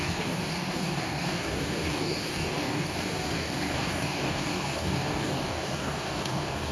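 Shallow mountain brook running over rocks: a steady, even rush of water close by.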